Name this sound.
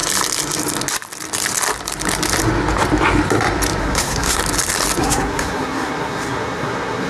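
foil wrapper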